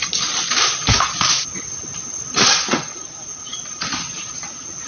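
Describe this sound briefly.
Steady high-pitched drone of insects in an oil palm plantation, broken by irregular sharp knocks and short rustling stretches from a long-poled harvesting sickle (egrek) cutting at the palm's fronds.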